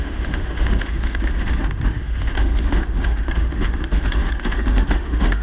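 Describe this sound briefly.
Mountain bike rolling along a dirt singletrack: steady tyre and riding noise with a deep rumble, and frequent small clicks and rattles from the bike over the bumps.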